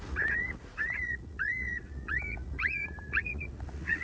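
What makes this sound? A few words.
coyote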